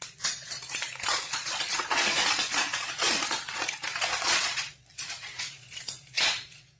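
Thin plastic wrapping film crinkling and crackling as it is peeled off a hair-oil bottle's spray-pump top, followed by a few sharp clicks and rustles as the pump cap is handled, one click louder near the end.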